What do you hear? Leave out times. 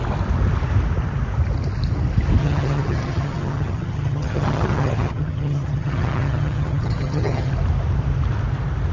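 Small waves washing in shallow sea water around a wading angler, with wind buffeting the microphone.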